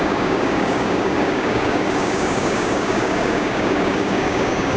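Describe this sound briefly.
New York City subway train running through the station, a steady loud rumble.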